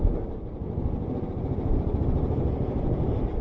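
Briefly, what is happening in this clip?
Motorcycle engine running steadily while riding at road speed, heard close up from the bike.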